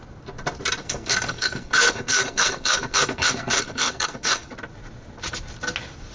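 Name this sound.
ratchet screwdriver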